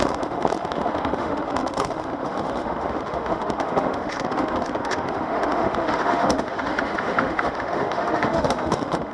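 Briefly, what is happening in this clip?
Bicycle tyres rolling over a cracked concrete trail, a steady rolling rumble with small rattles and ticks from the bumps.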